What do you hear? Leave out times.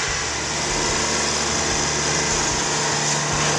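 Kubota compact tractor's diesel engine running as it drives and drags a box blade.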